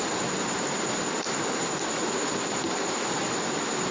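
Wooden spoon scooping cream-coated fruit salad from a bowl, with two light clicks of the spoon against the bowl, about a second in and about two and a half seconds in. Behind it runs a steady hiss with a thin high whine.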